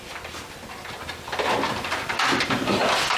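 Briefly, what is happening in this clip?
Scattered rustling, scraping and light clicking as a wire and hand tools are handled inside a bare steel car body.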